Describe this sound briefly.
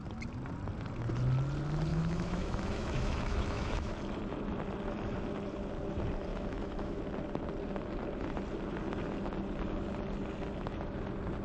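Lyric Graffiti e-bike's electric motor whining as it pulls away from a near stop.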